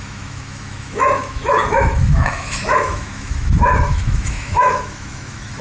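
A small dog gives a run of short, high yaps, about eight in irregular clusters, starting a second in. A couple of low thuds come between them.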